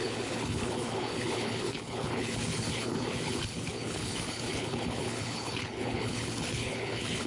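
Vacuum cleaner running steadily as its hose wand sucks up a pile of dust, hair and small hard debris from carpet. Now and then a piece shoots up the hose with a sharp click, the loudest about five and a half seconds in.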